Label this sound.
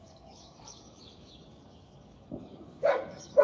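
dog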